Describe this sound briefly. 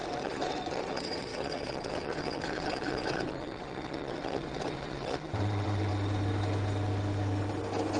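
Small benchtop drilling machine running steadily as a drill bit cuts into an aluminium bearing block, a constant motor hum with a whine.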